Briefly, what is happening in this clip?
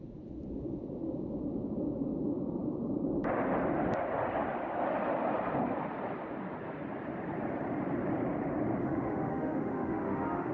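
F-15 Eagle fighter jet's twin turbofan engines passing low overhead.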